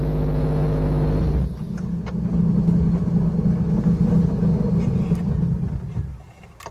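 The motor of an amphibious London taxi running steadily on the water, then cutting out about six seconds in as its propeller catches on something. A few light clicks follow.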